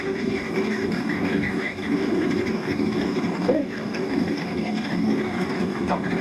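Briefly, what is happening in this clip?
Potter's wheel running steadily: a continuous mechanical whir with a faint steady hum, while wet clay is shaped on it.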